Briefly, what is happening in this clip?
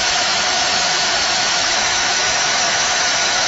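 Cordless DeWalt 20V band saw with a brushless motor cutting through a metal pipe about four inches across.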